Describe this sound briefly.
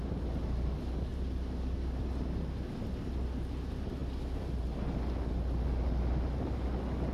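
Steady wind rumble on the microphone aboard a river ferry under way, with water churning and the boat's engine running underneath.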